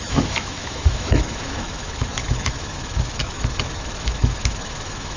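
Buttons of a Texas Instruments TI-83 Plus graphing calculator being pressed to key in a multiplication: a series of soft, irregularly spaced clicks, with a louder knock about a second in.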